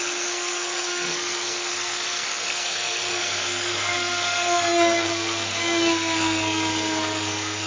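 Handheld electric plunge router running at full speed with a steady high whine, cutting hinge recesses into the edge of a teak door. In the second half the sound swells a few times and the pitch wavers as the bit bites into the wood.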